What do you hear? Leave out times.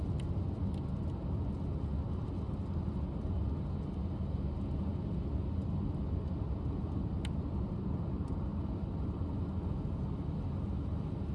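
Steady low rumble of a car driving on a wet highway, heard inside the cabin: engine and tyre noise, with a few faint ticks of rain on the windows.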